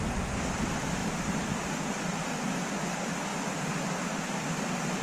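Steady rush of a shallow river running over stones, with a little wind rumble on the microphone in the first couple of seconds.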